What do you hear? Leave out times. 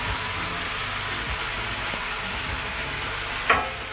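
Raw chicken pieces and onions sizzling steadily in hot oil in a frying pan as they are stirred with a spatula. A few sharp knocks of the utensil against the pan stand out.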